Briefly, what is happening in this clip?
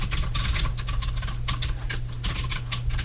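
Typing on a computer keyboard: a steady run of keystroke clicks.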